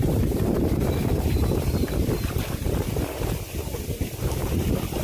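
Wind buffeting the microphone: an uneven, low rumbling rush that rises and falls.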